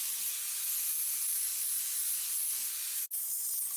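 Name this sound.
grinder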